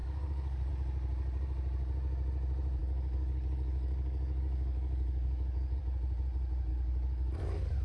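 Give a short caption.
Suzuki SV650X's 645 cc V-twin idling steadily through its stock exhaust while still cold.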